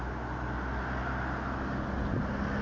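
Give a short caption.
Road traffic passing close by on a two-lane road.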